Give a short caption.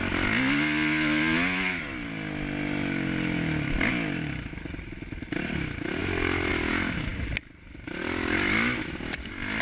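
Kawasaki KX450F dirt bike's single-cylinder four-stroke engine, heard up close while being ridden, revving up and down again and again as the rider works the throttle and gears. Its pitch climbs and falls in repeated sweeps.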